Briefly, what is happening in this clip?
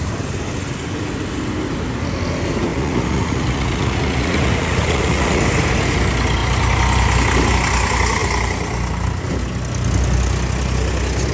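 Heavy diesel engine running steadily.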